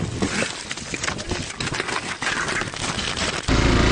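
Loose stones crunching and clattering underfoot on rocky ground, a quick run of sharp clicks. About three and a half seconds in it cuts suddenly to a Hero XPulse 200's single-cylinder engine running steadily, louder than the rock sounds.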